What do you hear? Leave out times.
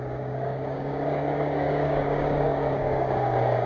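Off-road 4x4 engine running hard under load at fairly steady revs, its pitch drifting slowly as it grows louder.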